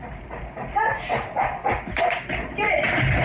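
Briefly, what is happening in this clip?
Dogs whining and yipping in several excited spells, with some clicks and thumps between the calls.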